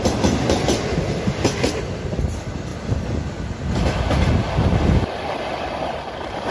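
Passenger train running at speed, heard from an open coach door: a steady rumble with wheels clacking over the rail joints, while a suburban EMU local train rushes past close alongside on the next track. The passing train's noise drops away about four and a half seconds in.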